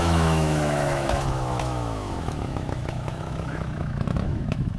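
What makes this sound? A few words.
motorcycle engine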